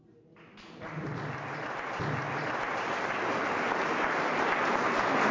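Audience applauding, fading in around the first second and growing steadily louder.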